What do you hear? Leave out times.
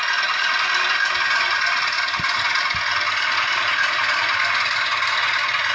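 H0-scale model of a ČD class 751 diesel locomotive, its sound decoder playing a steady diesel engine sound through a small onboard speaker while the model runs slowly. The sound is thin, with little low end.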